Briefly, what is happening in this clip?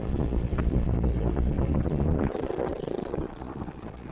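Wind buffeting the microphone on a moving vehicle.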